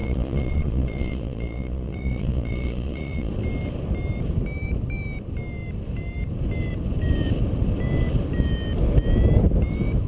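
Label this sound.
variometer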